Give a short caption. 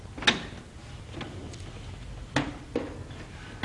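The plastic casing of an Epson L200 printer being pried off by hand, its snap clips giving way in about six sharp clicks and snaps at uneven intervals.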